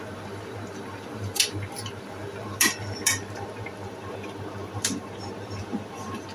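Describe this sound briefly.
Clinks and knocks of a cooking utensil and glass pot lid against a stainless steel pot as boiled broccoli and carrots are stirred. There are about eight separate strikes.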